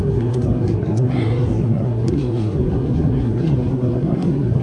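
Airliner cabin noise in flight: a steady low rumble of engines and airflow, with a few faint light clicks on top.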